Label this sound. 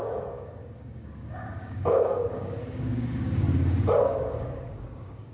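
dog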